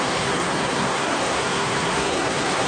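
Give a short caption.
Fast-flowing mountain stream rushing over rocks: a loud, steady wash of white water.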